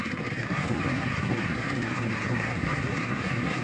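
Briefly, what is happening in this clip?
Diesel locomotive engines idling steadily.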